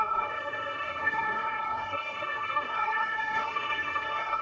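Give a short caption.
Traffic noise.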